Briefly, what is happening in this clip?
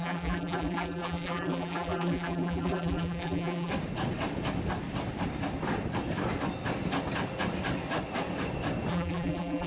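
Train running, heard from an open coach window behind ex-GWR 0-6-0 pannier tank No. 5764: a steady rushing hiss with the wheels clicking over rail joints and pointwork.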